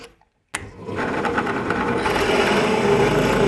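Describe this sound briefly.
A few clicks and knocks of a steel bolt and wooden board being handled into place.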